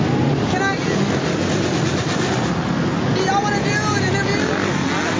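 A group of motorcycles and dirt bikes riding past on a city street, their engines revving up and down, with voices in the background.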